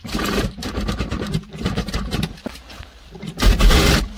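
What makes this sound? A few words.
sewing machine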